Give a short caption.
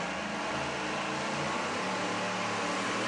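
Supercharged engine of a two-wheel-drive pulling truck running flat out under load as it drags the weight-transfer sled, a loud, steady, unbroken blare.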